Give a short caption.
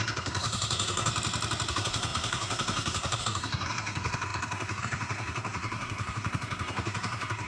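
VST Shakti 130 DI power tiller's single-cylinder diesel engine running steadily under load as it tills wet paddy mud.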